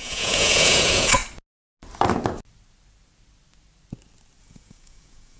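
Kinetic sand being cut and crumbling: a gritty hiss builds for about a second and a half and ends with a sharp click. After a short break comes a brief crunch, and then only a few faint ticks.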